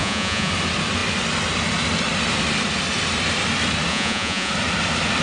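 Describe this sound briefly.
New Holland CX combine harvester with an eight-row Geringhoff corn header harvesting maize, its engine and machinery running steadily under load.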